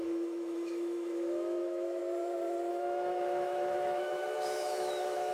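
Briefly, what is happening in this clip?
Steam locomotive C56 160's whistle blowing one long blast.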